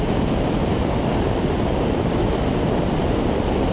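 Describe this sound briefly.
Steady, loud rush of wind over a wing-mounted camera on a Schweizer 2-33 glider, from the airflow as the glider rolls along the grass and climbs away on takeoff.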